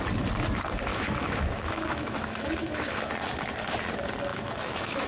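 Small plastic package crinkling and crackling in irregular bursts as it is worked at by hand to get the item out.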